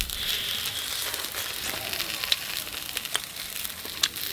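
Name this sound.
griddle sizzle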